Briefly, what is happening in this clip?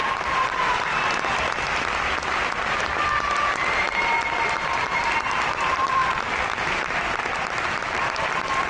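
Theatre audience applauding: dense, steady clapping from many hands.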